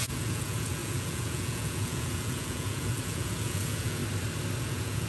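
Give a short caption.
Meat and shrimp sizzling as they are stir-fried in a pan, over a steady low mechanical hum.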